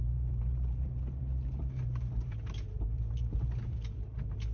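2001 Jeep Cherokee XJ's engine pulling steadily in four-wheel-drive low range on a loose gravel climb, a deep drone with scattered clicks and rattles over it.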